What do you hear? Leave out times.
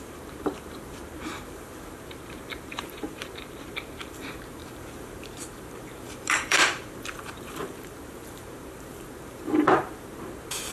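A wooden spoon and chopsticks knocking and clinking against a glass bowl while rice is mixed and eaten. The knocks are scattered.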